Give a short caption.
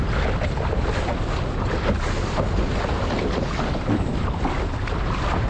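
Constant wind buffeting on a deck-mounted camera microphone over water rushing and splashing along the hull of an RS600 dinghy driving through chop.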